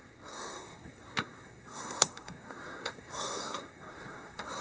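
Breathing close to the microphone, swelling about every second and a half, while a cardboard tablet box is handled. There are two sharp taps from the box a little over a second and about two seconds in; the second tap is the loudest sound.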